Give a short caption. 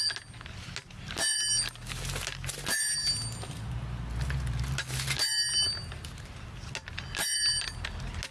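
Dual-mass dynamic cone penetrometer being driven.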